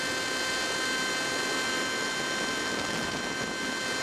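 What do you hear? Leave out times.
The electric motor and propeller of a TechOne Mercury RC foam plane, heard from a camera on the airframe: a steady whine over the rush of air while the plane holds a constant throttle in flight.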